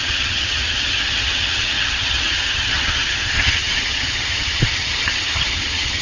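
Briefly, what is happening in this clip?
Waterfall pouring into a rock pool, heard as a steady hiss.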